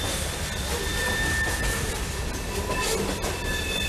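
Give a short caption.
Freight cars of a CSX mixed freight train rolling past with a steady low rumble of wheels on rail.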